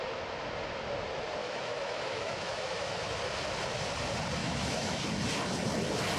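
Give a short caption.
Jet engine noise of a USAF Thunderbirds F-16 fighter on a takeoff and climb-out.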